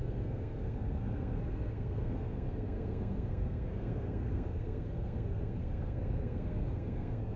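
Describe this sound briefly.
Steady low rumble of road and tyre noise from a car cruising at highway speed, heard from inside the car.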